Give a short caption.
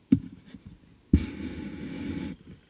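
Handling noises.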